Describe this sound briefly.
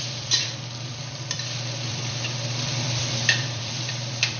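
Crushed ginger and duck pieces sizzling in oil in a stainless steel wok as they are stir-fried, over a steady low hum.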